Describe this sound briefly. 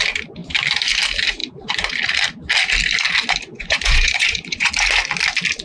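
Plastic parts of a battery-powered toy train engine clicking and rattling in the hands as its body shell is worked off the chassis. The sound comes in short bursts of dense clicks with brief pauses between them.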